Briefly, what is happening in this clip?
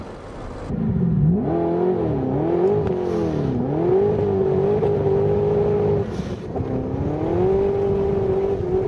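1969 Camaro's 572 cubic inch twin-turbo big-block V8 pulling hard through the gears, the revs climbing and dropping back at each shift, with a high turbo whistle during the pulls.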